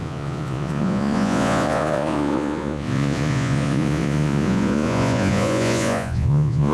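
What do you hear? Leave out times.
A high-performance car engine accelerating hard, its pitch climbing in long pulls and dropping back at each gear change.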